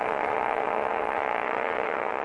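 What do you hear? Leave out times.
Microlight trike's engine and propeller running steadily in flight, a constant droning tone that holds the same pitch throughout.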